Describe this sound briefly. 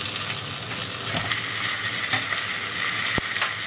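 Marinated chicken leg pieces sizzling in hot oil in a kadai.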